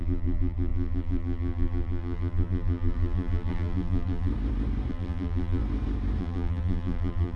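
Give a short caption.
Motorcycle engine under way.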